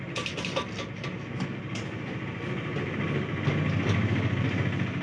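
TVS motorcycle's single-cylinder engine running at idle, getting somewhat louder a few seconds in. Several sharp clicks and knocks come in the first two seconds.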